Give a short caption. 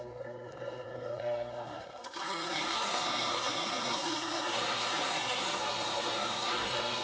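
Low-speed bench grinder with a fine stone.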